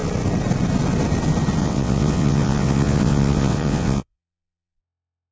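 Lada Kalina heater blower fan running at high speed: a steady rush of air from the dashboard vents with a low hum under it. It cuts off suddenly about three and a half seconds in.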